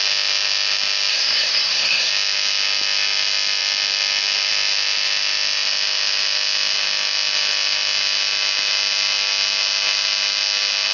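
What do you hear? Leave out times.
High-voltage electric arcs across magnesium shavings, a steady harsh buzzing hiss.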